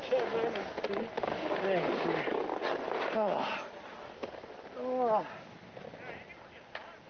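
Excited voices shouting and whooping over one another, with a few sharp knocks among them. A falling whoop stands out about four and a half seconds in, and then it goes quieter.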